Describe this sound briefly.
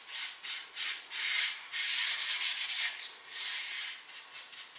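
Paintbrush bristles swishing over a wooden chair frame as water-based stain is brushed on, in a run of short, irregular strokes. Faint.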